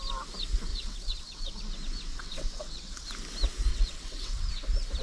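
Chickens peeping: a run of short, high peeps, about three a second, with a brief low cluck at the start. Low rumbling bumps come in from about three and a half seconds in.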